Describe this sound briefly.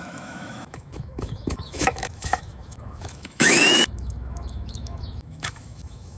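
Kitchen prep sounds: scattered clicks and knocks.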